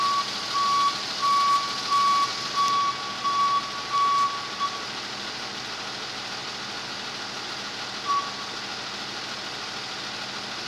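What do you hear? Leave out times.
Nova Bus LFS hybrid transit bus standing with its drivetrain running.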